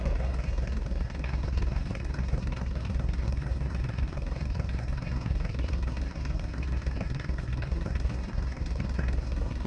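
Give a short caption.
A tractor engine running steadily, starting abruptly just after the opening.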